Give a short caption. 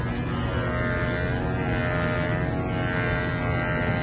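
Corded electric pet hair clippers running with a steady buzz while trimming a small dog's fur.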